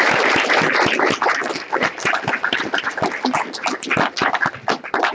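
Audience applauding: dense clapping that is loudest at first and thins out toward the end.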